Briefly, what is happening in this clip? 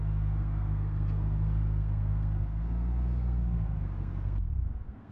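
Ford Shelby GT500's supercharged V8 idling with a low, steady exhaust rumble.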